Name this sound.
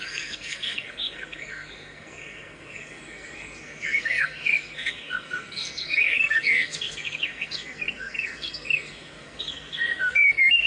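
songbird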